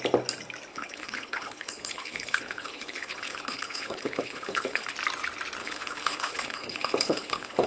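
A small wire whisk beating a raw egg by hand in a ceramic bowl: fast, continuous wet sloshing with light ticks of the wires against the bowl, a little louder near the end.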